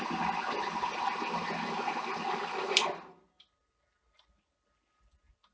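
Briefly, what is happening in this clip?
Drill press's three-phase motor and spindle running from the repaired Altivar 11 variable frequency drive, the drive powering the motor for the first time.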